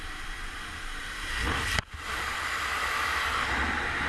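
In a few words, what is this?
wind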